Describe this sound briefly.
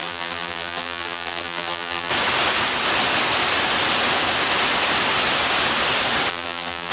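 Waterfall cascading over a sloping rock face into a pool: a steady rush of falling water.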